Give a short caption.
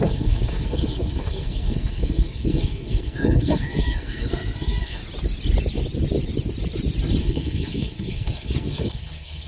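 Irregular knocks and rustling as hands work at the front of a Toyota Land Cruiser six-cylinder engine, turning it over by hand to set the distributor points.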